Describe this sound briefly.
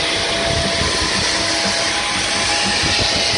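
Fowler Class Z7 steam engine running under steam: a steady hiss of steam over a low, regular beat of the engine's motion.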